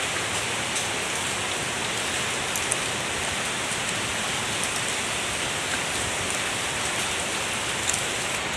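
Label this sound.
ambient noise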